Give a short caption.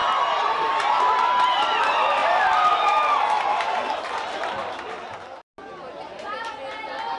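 Many voices shouting and chattering at once from a sideline crowd of players and spectators at an amateur American football game.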